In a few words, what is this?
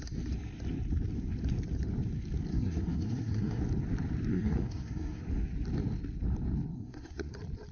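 mountain bike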